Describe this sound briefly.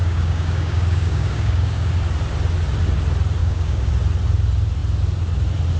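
Steady low engine rumble under a hiss of wind and rushing air.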